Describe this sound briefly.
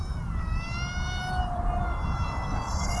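Eachine Mini Wing Dragon RC plane's small electric motor and propeller whining faintly in flight, the pitch dipping and rising a few times with throttle changes.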